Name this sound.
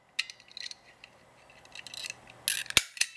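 lock pick gun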